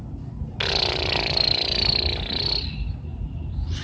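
A modded beyblade spinning on a plastic stadium: a rough whirring with a high ringing tone starts suddenly about a second in, then fades over the next three seconds to a thin tone, falling slightly in pitch as the top slows.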